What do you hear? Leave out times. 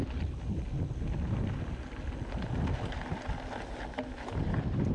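Mountain bike ridden along a dirt trail: wind buffeting the camera microphone over the tyres rolling on the ground, with frequent short rattles and knocks as the bike goes over bumps.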